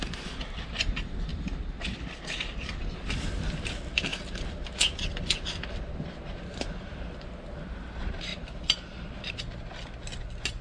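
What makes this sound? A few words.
paint scraper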